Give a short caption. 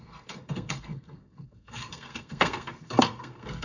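Cables and plastic connectors being handled and pulled free inside a desktop PC's sheet-metal case.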